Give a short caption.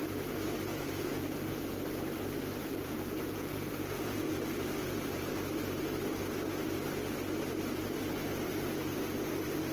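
A steady low machine hum with an even whir over it.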